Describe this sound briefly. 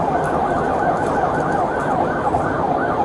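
Police car siren running in a fast yelp of rapid up-and-down sweeps, heard from inside the cabin of the car.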